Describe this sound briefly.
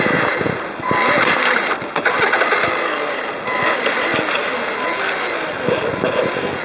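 Scale RC crawler's electric motor and gearbox whining, rising and falling with the throttle, over a rough scrabbling of tyres on the forest floor.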